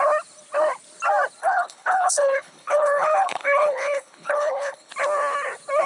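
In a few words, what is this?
hound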